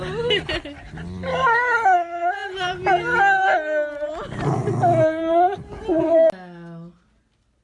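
A large dog howling and whining in long, drawn-out, wavering notes that rise and fall in pitch. The notes stop about six and a half seconds in.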